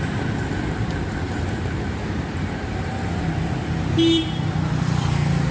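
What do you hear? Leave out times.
Road traffic running steadily, with a low engine rumble and a few short horn toots.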